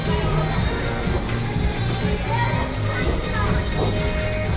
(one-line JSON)
{"date": "2011-09-10 16:38:00", "description": "entree bowlingcentrum\nentree bowling centre", "latitude": "52.16", "longitude": "4.45", "altitude": "1", "timezone": "Europe/Amsterdam"}